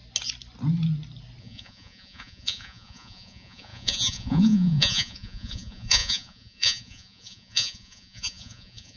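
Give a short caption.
Close-up eating sounds: chewing on fried chicken and rice, with scattered sharp clicks of a metal spoon against a plate.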